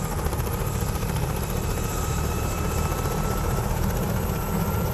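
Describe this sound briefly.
Helicopter starting up on the ground, its rotor beginning to turn: the turbine whine rises slowly in pitch and grows gradually louder as the engine spools up.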